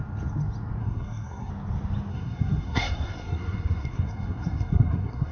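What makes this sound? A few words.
outdoor ambience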